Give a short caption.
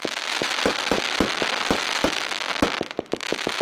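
Cutting Edge Fireworks 'Black Eye' consumer cake firing: a long run of sharp shot reports over a continuous crackling hiss, with a few brief pauses.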